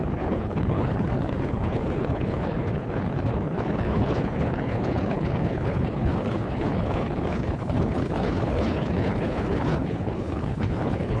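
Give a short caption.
Wind buffeting the camera's microphone: a steady rushing rumble with no distinct events.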